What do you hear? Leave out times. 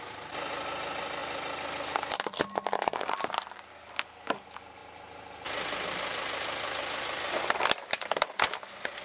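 Car engine running at idle while its tyre rolls over plastic toys, with several bursts of sharp cracking and snapping as the plastic breaks.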